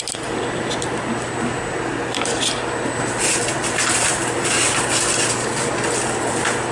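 Brown-headed parrots scratching and clicking with their beaks and claws on rope perches and toys: a few sharp clicks near the start, then scattered light scratching and rustling.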